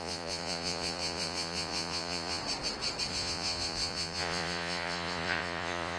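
Insects chirping in a quick, even rhythm of about four or five high pulses a second. About four seconds in, the chirping cuts off and gives way to a steady background noise with a low hum.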